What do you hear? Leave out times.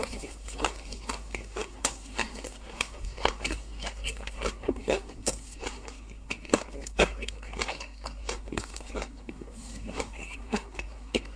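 A person eating close to the microphone: chewing and biting food, with many crisp crunches.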